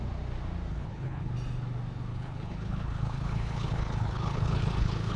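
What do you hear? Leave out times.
Street ambience with a motor scooter engine running close by.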